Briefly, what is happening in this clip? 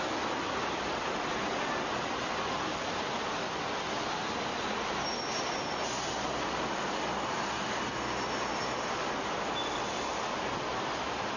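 Hong Kong double-decker electric tram running, heard from on board: a steady, loud rumble and rattle of the car on its rails, with faint, brief high squeaks now and then.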